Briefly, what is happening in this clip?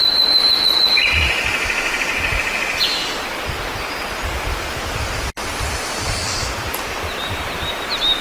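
Songbirds singing in a forest.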